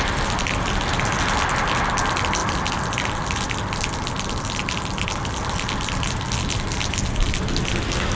Harbour Rd, Seahouses, UK - broken guttering ...
broken guttering ... a gentle shower produces a steady flow ... bird call ... herring gull ... background noise ... lavalier mics clipped to baseball cap ...